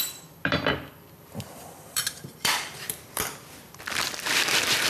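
Steel parts of a sheet metal brake's bending bar clinking and knocking as they are handled and set down, about half a dozen sharp metal knocks in the first three and a half seconds, then a rustle of paper or packaging near the end.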